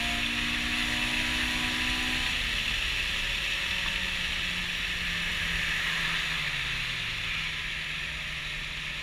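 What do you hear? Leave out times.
Car engine heard from inside the cabin at full throttle in a roll race.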